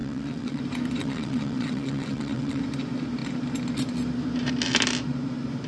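Metal bait injection mold being handled, with light metallic clinks and a short scrape about four and a half seconds in, over a steady low hum.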